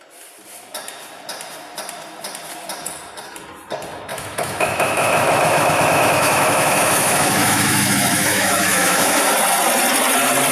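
Kirloskar AV1 single-cylinder four-stroke diesel engine being hand-cranked with its decompression lever engaged, a run of knocks that grows faster and louder as the flywheel gains speed. About four and a half seconds in, the decompression lever is dropped and the engine fires and runs, loud and steady.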